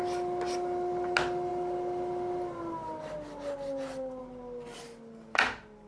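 Table saw motor and blade running at speed with a steady whine, switched off about two and a half seconds in and coasting down, the whine falling steadily in pitch. Over it come short scraping strokes of a carbide hand sanding block on the board's cut edge, and one sharp knock a little before the end.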